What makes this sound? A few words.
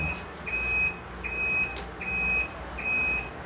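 turn signal buzzer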